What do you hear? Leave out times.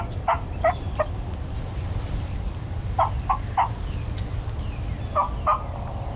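Turkey yelping.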